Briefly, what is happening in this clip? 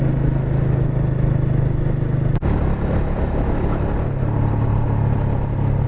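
Single-cylinder motorcycle engine running steadily under way, heard from the rider's seat with road and wind noise.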